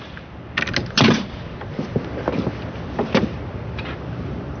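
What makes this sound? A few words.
nail gun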